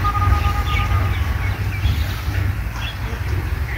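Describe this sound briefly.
Small birds chirping in the background.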